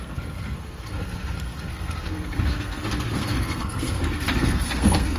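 Maruti Gypsy 4x4 engine pulling in first gear up a steep rocky track, getting louder as the vehicle comes close, with tyres crunching and knocking over loose stones near the end.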